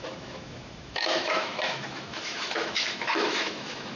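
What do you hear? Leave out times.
Small scissors snipping through cardstock in short, irregular cuts, with the paper rustling as it is handled and turned.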